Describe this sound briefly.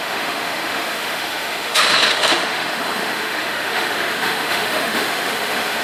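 Diesel engine of a tipper truck running as it creeps along, with a chip spreader on its tailgate laying stone chippings onto fresh bitumen during chip sealing.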